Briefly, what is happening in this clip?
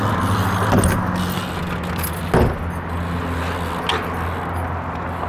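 BMX bike riding a concrete skatepark: a steady rolling hum of tyres on concrete that grows louder, broken by several sharp knocks from landings and hits on the ramps.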